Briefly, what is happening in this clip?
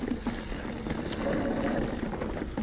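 Mountain bike rolling over a rocky trail: a steady rolling noise from the tyres, with frequent clicks, knocks and rattles as the bike runs over rocks.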